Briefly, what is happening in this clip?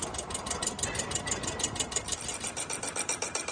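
Metal lathe running and machining a cast pump body for a hand-operated donkey water pump, a steady mechanical rhythmic pulsing with fine rapid ticking.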